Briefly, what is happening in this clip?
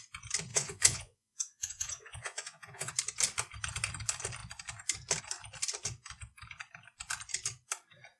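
Typing on a computer keyboard, dense runs of keystrokes broken by a few brief pauses.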